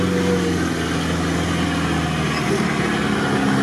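Off-road 4x4's engine running at a steady low speed, heard from inside its own cab as it creeps along a muddy track.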